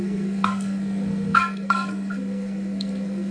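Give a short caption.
Clinks of a wok and chopsticks against a ceramic plate as stir-fried chicken is scraped out onto it.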